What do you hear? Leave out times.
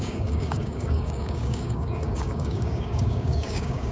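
Several guinea pigs crunching dry pellets, a stream of small crisp chewing clicks over a low background rumble.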